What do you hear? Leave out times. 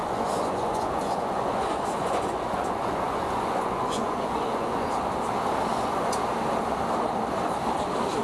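Electric commuter train running, heard from inside a passenger car: a steady rumble of wheels on the rails with faint clicks here and there.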